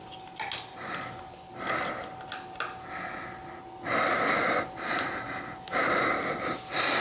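A person breathing hard in long surges while tightening a fork-bottom screw with an Allen wrench, with a few light metal clicks from the wrench on the screw.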